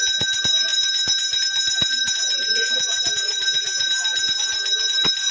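Brass temple hand bell rung continuously during the puja: a steady ringing with many quick strikes. It cuts off suddenly near the end.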